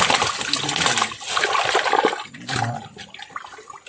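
Live fish thrashing in a wicker basket of muddy water, a dense run of splashes and slaps that dies down after about two and a half seconds.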